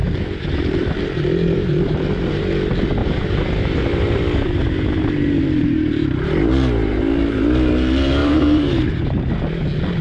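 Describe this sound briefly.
Motorcycle engine ridden hard over a dirt race course, its pitch rising and falling again and again as the throttle opens and closes, with frequent sharp knocks and rattles over the rough ground.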